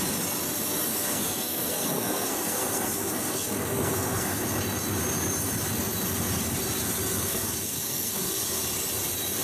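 Loaded ethanol tank cars of a freight train rolling past at about 38 mph, a steady rumble of wheels on rail with a faint high wheel squeal.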